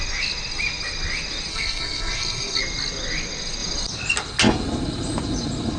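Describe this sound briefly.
Insects chirping in a steady high-pitched chorus, the pattern changing abruptly several times.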